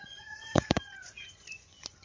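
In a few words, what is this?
rooster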